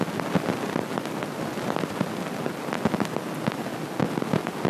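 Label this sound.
crackle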